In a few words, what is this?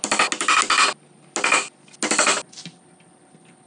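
mallet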